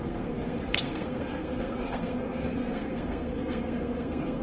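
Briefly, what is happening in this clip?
Pen writing on paper, faint scratching strokes with small irregular ticks as a line of handwriting is written out, over a steady low hum.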